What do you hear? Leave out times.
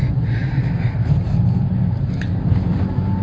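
Vehicle engine and road noise heard from inside the cabin while driving. The engine note climbs as it accelerates.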